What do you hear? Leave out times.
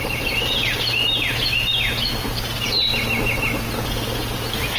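A woodpecker drumming on a dead branch.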